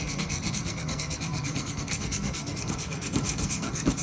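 A Texas Lottery Loteria scratch-off ticket being scratched, the coating rubbed off in rapid, even back-and-forth strokes.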